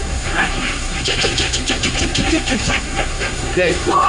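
A dog panting rapidly, a quick even run of short breaths lasting about two seconds in the middle.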